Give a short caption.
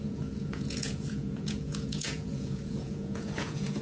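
Paper and card being handled: faint rustling with a few short, crisp ticks and tearing sounds scattered through, over a low steady hum.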